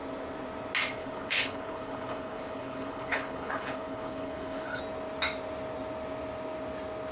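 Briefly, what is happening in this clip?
Hammer blows on a hand-held chisel set against the steel workpiece on an anvil, marking out lines in the metal.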